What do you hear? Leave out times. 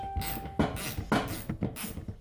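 Ratchet wrench clicking in quick runs as the nut holding the mini bike's seat is loosened, with a few harder knocks of metal on metal.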